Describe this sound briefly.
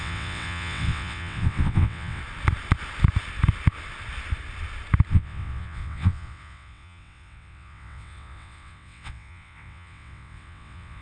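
Skis scraping and hissing over packed, groomed snow.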